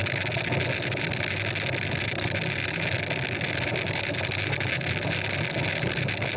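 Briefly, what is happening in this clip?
Steady rush of wind and mountain-bike tyres rolling on gravel, picked up by a moving action camera's microphone.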